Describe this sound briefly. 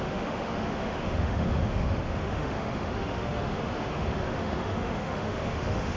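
Heavy rain in a thunderstorm: a steady, loud hiss of downpour with low rumbling of thunder underneath, swelling a few times.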